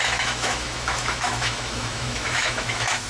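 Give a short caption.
A tripod's legs being unlocked and extended by hand: scattered, irregular clicks and clacks of the leg locks and sections, over a faint steady low hum.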